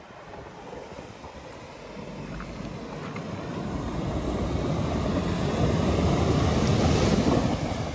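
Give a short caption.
Mahindra TUV300 SUV with its 1.5-litre mHawk diesel engine driving through shallow water, tyres churning up splashing spray.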